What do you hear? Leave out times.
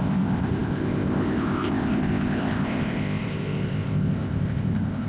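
Steady low mechanical hum, like an engine running.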